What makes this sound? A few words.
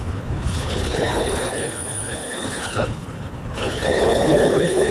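electric drill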